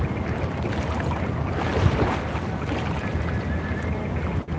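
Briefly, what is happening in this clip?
A boat engine running steadily across the harbour, a low even drone, with light wind on the microphone.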